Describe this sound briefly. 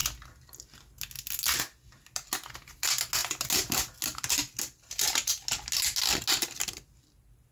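Printed plastic wrapper being torn and peeled off a plastic toy ball, crinkling in several bursts with short pauses between.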